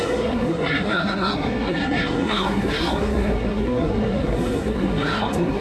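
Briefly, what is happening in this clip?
Steady loud rumble of an automatic car wash's machinery heard from inside the car's cabin, with a woman laughing and calling out over it at intervals.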